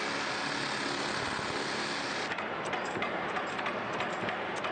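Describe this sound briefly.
Cutlery factory machinery running.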